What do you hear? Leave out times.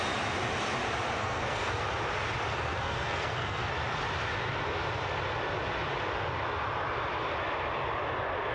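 Boeing 747-400's four jet engines spooling up to takeoff power.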